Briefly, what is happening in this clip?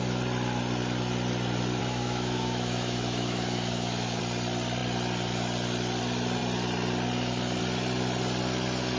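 Diesel tractor engine running steadily at a constant speed.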